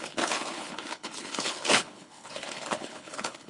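A small book mail package being torn and crinkled open by hand, in irregular crinkles with a louder one just past one and a half seconds in.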